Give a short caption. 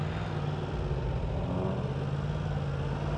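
A 2015 Yamaha R1 sport bike's inline-four engine running at low revs as it rolls slowly through stop-and-go traffic. A steady low engine hum with road noise, and other vehicles' engines around it.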